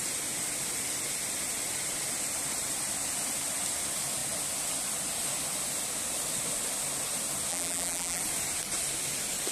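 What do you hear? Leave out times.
Stream water rushing among boulders: a steady hiss that grows slowly louder.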